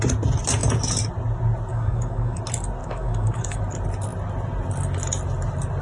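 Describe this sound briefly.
Small brass and steel parts of a Stirling engine model kit clicking and clinking as they are handled and fitted together by hand: scattered light metallic ticks.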